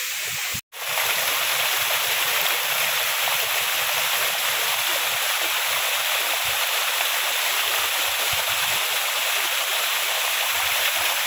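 Steady rush of a waterfall's falling water, an even hiss. It cuts out for an instant about half a second in and again just before the end.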